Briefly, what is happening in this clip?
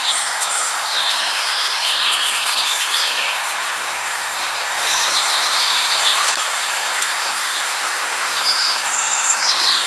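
Outdoor ambience: steady background noise with scattered bird chirps and calls coming and going.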